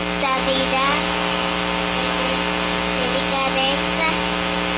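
Steady electrical mains hum throughout. A young girl speaks softly into a handheld microphone near the start and again about three and a half seconds in.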